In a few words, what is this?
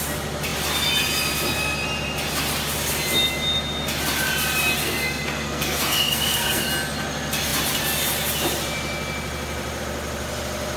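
welding machine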